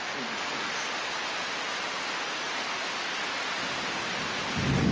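Heavy rain pouring down in a steady hiss during a violent thunderstorm, with a deep rumble of thunder breaking in near the end.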